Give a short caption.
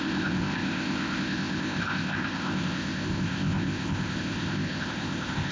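JCB 3DX backhoe loader's four-cylinder diesel engine running steadily while the backhoe arm works, with a few faint knocks as the bucket works against the concrete culvert.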